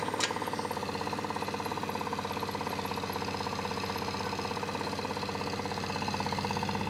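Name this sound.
excavator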